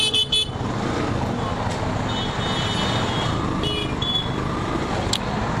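Yamaha FZ-V3's single-cylinder engine running at low speed in slow traffic, under a steady rumble, while vehicle horns toot several times: a quick run of short toots at the start, a longer honk around the middle and two short toots soon after.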